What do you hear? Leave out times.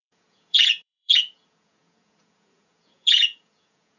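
Budgerigars calling.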